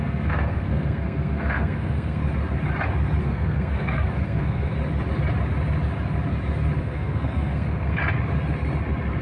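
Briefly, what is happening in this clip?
Boat engine running with a steady low rumble.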